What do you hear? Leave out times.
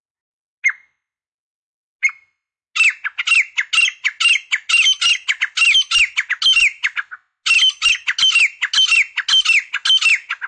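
Grey francolin calling loudly: two single short notes.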